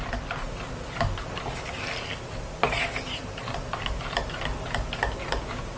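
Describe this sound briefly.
Metal fork stirring batter in a round metal cake pan, its tines clicking and scraping against the pan in a fast, even run of faint ticks.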